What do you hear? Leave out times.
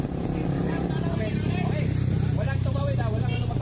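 Several people talking and calling out over a steady low rumble, at a bunched road-cycling race start.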